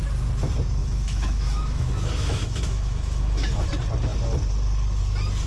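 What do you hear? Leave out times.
A boat's engine running steadily with a low drone, with bursts of hiss over it.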